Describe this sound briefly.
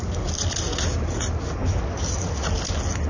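Brittle old covering being picked and peeled off a small round object by gloved hands: scattered soft crackles and scratches with a few sharper ticks, over a steady low hum.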